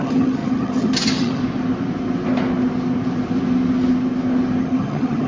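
Steady low hum of running laundromat machines, with a couple of light clicks about one and two and a half seconds in as jeans are pulled out of a machine drum.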